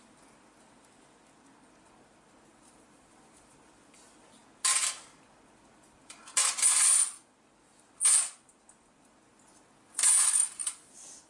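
Coins dropped by hand into a small kitchen vessel hanging from a string, clinking in four separate bursts a second or two apart. Each drop adds weight to the vessel.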